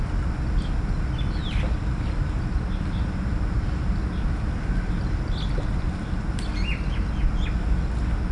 花蓮市民生里, Taiwan - Sitting by the river
Sitting by the river, Environmental sounds, Birdsong
Binaural recordings
Zoom H4n+ Soundman OKM II
Hualien County, Taiwan, 24 February 2014